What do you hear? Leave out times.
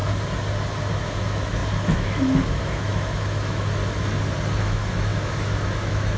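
JR Hokkaido 721 series electric train running, heard from inside the car: a steady low hum under rolling noise.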